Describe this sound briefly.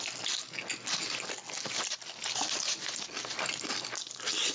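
A person chewing crispy, sauced fried chicken close to a microphone, with a steady, irregular run of crunches and wet mouth clicks.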